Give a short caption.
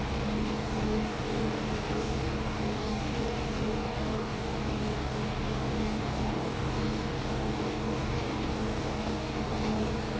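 Diesel tractor engines and a tractor-drawn two-row corn silage harvester running steadily while chopping maize.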